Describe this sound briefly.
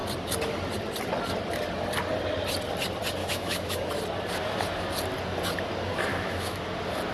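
A knife blade scraping and slicing along the skin and flesh of a large tuna on a wooden cutting board: a dense run of short crisp ticks and scrapes, over a steady low background hum.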